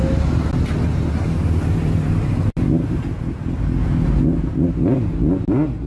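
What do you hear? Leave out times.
Sport motorcycle engine running.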